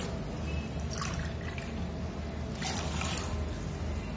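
Water poured from a steel tumbler into a pressure cooker of soaked rice and moong dal, with a few brief splashes and drips.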